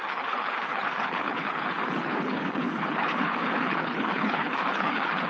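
Rainstorm on a 1932 film soundtrack: a steady rushing hiss of heavy rain with wind, without a break.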